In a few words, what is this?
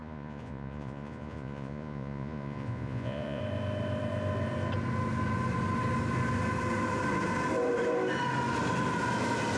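freight train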